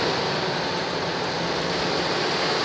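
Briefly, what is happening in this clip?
2003 Chevrolet Trailblazer's Vortec engine idling steadily just after being started, with a faint whine that drifts gently up and down in pitch.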